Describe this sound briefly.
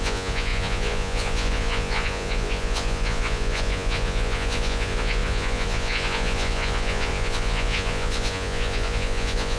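Typing on a computer keyboard: quick, irregular key clicks over a steady background hum.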